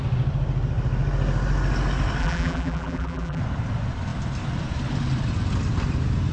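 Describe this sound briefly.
Street traffic dominated by small motorcycle engines.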